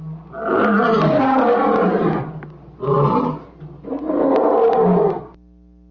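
A lion roaring three times: a long roar about half a second in, a short one in the middle and a third that stops shortly before the end. A faint steady electrical hum runs underneath.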